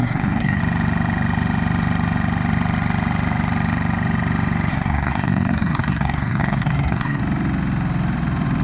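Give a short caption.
Single-cylinder diesel engines of Kubota ZT155 two-wheel walking tractors running steadily under load, pulling loaded trailers through mud.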